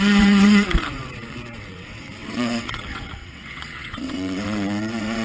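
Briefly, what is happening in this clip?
Husqvarna CR 125 two-stroke single-cylinder motocross engine, heard from the rider's chest, revving hard and dropping off again and again, its pitch climbing and falling with throttle and gear changes.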